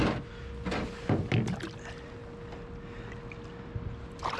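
Splashes and knocks as a smallmouth bass is lowered over a boat's side into the water for release: several sharp ones in the first couple of seconds, then quieter water movement and two more near the end, over a faint steady hum.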